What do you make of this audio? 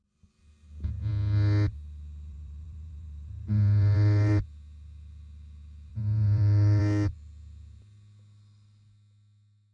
ELECArc-int 3ZAPS ASD lib-zoom-piezzo-stephan
buzz, distorted, techno, zap